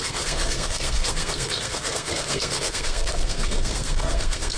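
An aluminium mess tin being scrubbed hard with a metal-mesh cleaning cloth, in rapid rasping back-and-forth strokes that grow louder in the second half. The cloth is lifting grime baked on over years, and it is coming off.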